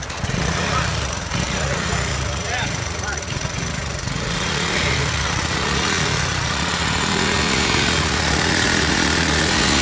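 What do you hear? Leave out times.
Honda three-wheeler's single-cylinder engine revving hard under load as it is worked up a bank and out through brush.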